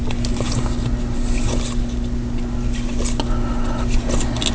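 Baseball cards in plastic sleeves being handled and shuffled between the hands: light rustling and crinkling of the plastic with scattered small clicks and taps.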